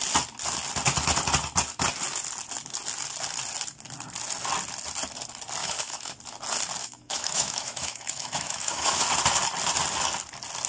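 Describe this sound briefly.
Clear plastic bag crinkling and rustling as hands work it open, with light clicks of hard plastic toy pieces knocking together inside.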